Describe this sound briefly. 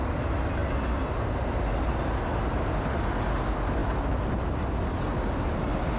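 Freight train of autorack cars rolling past close by: a steady, loud rumble of steel wheels on rail.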